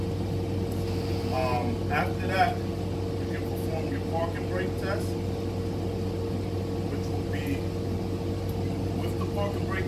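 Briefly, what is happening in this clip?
A city transit bus's engine idling, a steady low hum heard from inside the passenger cabin, with faint talking over it.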